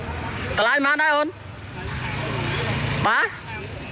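Engine of a nearby road vehicle running, growing louder for over a second and then cutting off suddenly, with short bursts of talk around it.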